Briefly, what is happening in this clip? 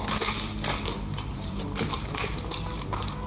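Close-up crunching and chewing of crispy fried chicken: a run of irregular crackles from the breading being bitten and chewed.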